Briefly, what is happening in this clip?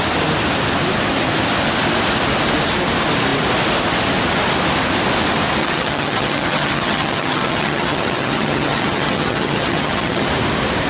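Fast mountain river rushing over rocks and boulders: a steady, even rush of water.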